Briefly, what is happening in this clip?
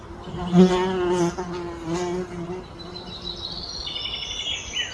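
A flying insect buzzes close past.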